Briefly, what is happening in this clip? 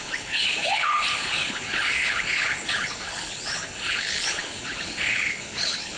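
Forest ambience: a busy scatter of short, high-pitched chirps and quick calls.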